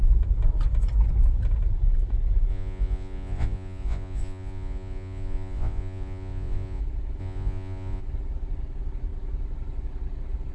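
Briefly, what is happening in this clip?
Car engine and road rumble heard from inside the cabin as the car rolls slowly in traffic.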